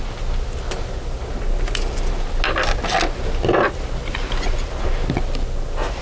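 A few sharp clicks and taps of small hard manicure tools and bottles being handled, the loudest clustered about two and a half to four seconds in, then a softer knock; a steady low hum underneath.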